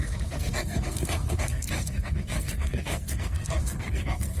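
A corgi panting hard, worn out from a long bout of digging.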